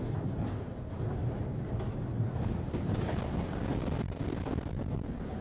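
Loud, steady rush of storm wind buffeting the phone's microphone, with a heavy low rumble.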